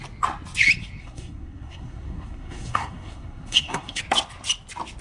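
Racquetball rally: sharp pops and smacks of a racquetball struck by racquets and hitting the concrete wall and court, a few in the first second and a quicker run in the last two and a half seconds, over a steady low rumble.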